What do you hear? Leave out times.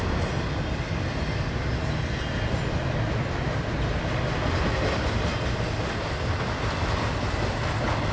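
Double-stack intermodal freight cars rolling past close by: a steady, loud rumble of steel wheels on rail.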